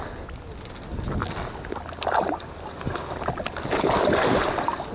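Water sloshing and splashing around a wooden landing net holding a trout at the lake's edge, in a few irregular swishes, with a louder burst of splashing and rustling about four seconds in.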